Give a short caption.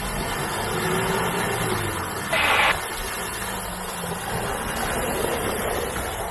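Compact 4x4 engine running at low speed as the vehicle fords a shallow, rocky river, its tyres splashing through the water.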